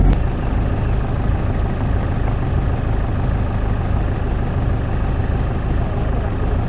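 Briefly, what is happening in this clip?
A vehicle engine idling steadily, a low even rumble.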